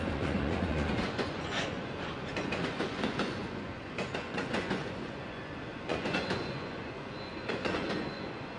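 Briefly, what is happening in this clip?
Double-stack intermodal freight cars rolling past at speed, their wheels clacking over rail joints in repeated clusters, with a faint wheel squeal over the steady rumble.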